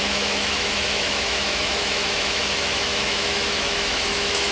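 Steady fan whir: an even hiss with a low hum under it.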